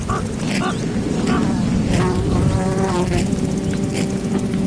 Corte, France - Lavu di Ninu
Sounds of a cow grazing near the Lake Nino, one of Corsica's most stunning mountain lake, accompanied by the bells of a herd of goats, cawing crows and flying-by insects.
Recorded on a Sound Devices MixPre-6 with a pair of Uši Pro / AB stereo setup.